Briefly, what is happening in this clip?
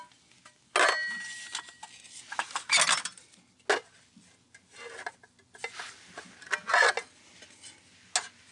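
Metal panels and base plate of a folding Firebox G2 wood stove being unfolded and slotted together: scattered light metallic clicks and scrapes.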